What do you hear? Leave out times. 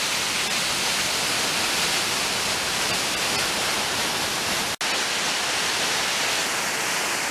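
A river waterfall, whitewater pouring over rocks with a steady, loud rushing.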